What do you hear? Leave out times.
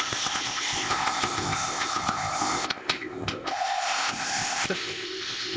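Handheld angle grinder with a sanding disc sanding the wooden seat slats of a chair. Its whine rises and falls as it is pressed into the wood.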